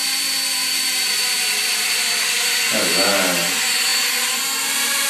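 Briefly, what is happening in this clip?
Small remote-control toy helicopter whirring steadily, its electric motor and rotor making a high whine.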